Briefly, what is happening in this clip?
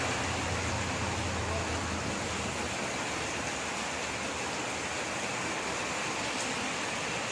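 Steady background hiss.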